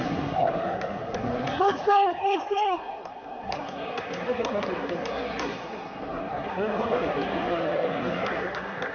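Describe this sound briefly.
A basketball bouncing repeatedly on an indoor court.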